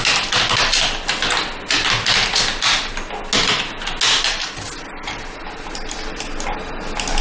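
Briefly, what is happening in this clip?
Typing on a computer keyboard.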